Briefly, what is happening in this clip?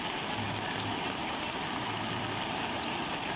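Steady rush of floodwater pouring across a road, mixed with the hiss of rain.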